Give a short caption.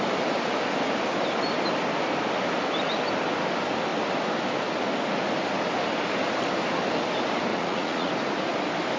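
Steady, even hiss of sea waves washing on the beach.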